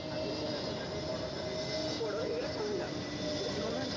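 Passenger jet airliner flying low overhead: a steady engine noise with a constant whine running through it.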